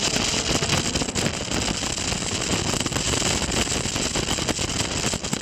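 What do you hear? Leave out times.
Onboard a Caterham Seven Academy race car at racing speed: steady, heavy wind rush on the camera microphone, with the engine running underneath.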